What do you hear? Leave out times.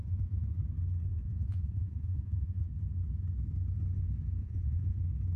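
Exhaust of a modified 1971 Nissan Skyline 2000GT (KGC10) inline-six on triple carburettors, running steadily at a constant speed with a low, even note from the twin-tip tailpipe.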